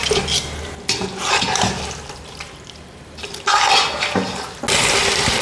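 A spatula stirring and scraping chicken pieces through a thick masala in a stainless-steel pot, with the knocks of the spatula and a frying sizzle. It goes quieter about halfway through, then the sizzle picks up again.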